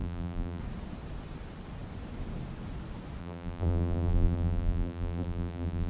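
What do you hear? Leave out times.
Steady heavy rain with thunder rumbling.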